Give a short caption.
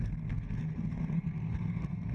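Steady loud wind rumble on a handlebar-mounted action camera's microphone as a road bike rides at racing speed.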